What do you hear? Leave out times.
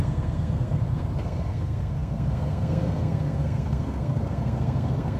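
Harley-Davidson V-twin motorcycle engine running steadily under way: a low, even rumble.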